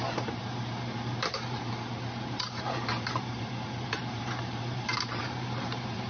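A slotted spatula stirring beef and broccoli in sauce in a nonstick pot, scraping and clicking against the pot about seven times, over a steady hiss and low hum.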